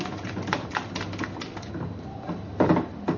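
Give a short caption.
Silicone spatula stirring a thick, thickening milk-powder mawa mixture in a non-stick pan.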